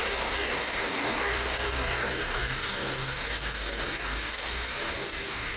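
A road bike on an indoor smart trainer, its drivetrain and trainer running with a steady mechanical whirr; faint steady high tones join from about one and a half seconds in.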